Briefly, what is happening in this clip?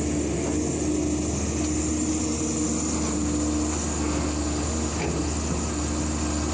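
Caterpillar 320C excavator's diesel engine running steadily, heard at close range.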